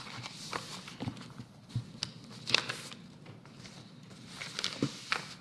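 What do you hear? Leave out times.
Sheets of paper rustling and being handled, with irregular small knocks and clicks.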